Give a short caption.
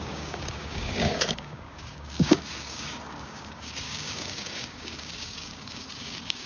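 Cardboard box and bubble wrap being handled as a wrapped motorcycle muffler is unpacked: irregular rustling and crinkling.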